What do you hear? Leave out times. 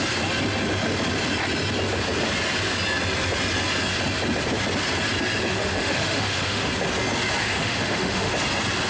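Coal hopper cars of a freight train rolling past close by.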